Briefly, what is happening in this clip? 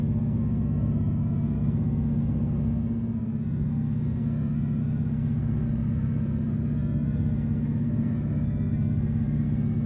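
A light aircraft's engine and propeller droning steadily in cruise, heard from inside the cabin.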